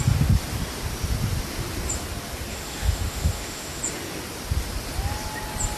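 Rural outdoor ambience: low, uneven wind rumble on the microphone, faint high bird chirps about every two seconds, and a short steady whistle near the end.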